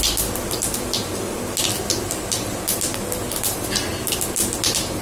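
Fennel seeds spluttering in a little hot oil in a steel kadai: irregular sharp pops and crackles, a few each second. This is the tempering stage, the seeds frying through before the curry leaves go in.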